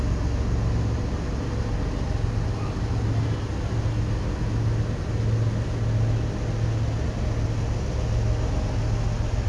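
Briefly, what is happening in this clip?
Railroad train running by, its diesel locomotive engines giving a steady low rumble.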